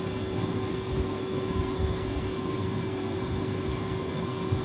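Steady background hiss with a constant mid-pitched hum, unchanging throughout.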